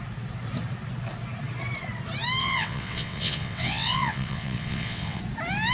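18-day-old kitten mewing: about four high-pitched mews, each rising and then falling in pitch, the loudest about two and a half seconds in.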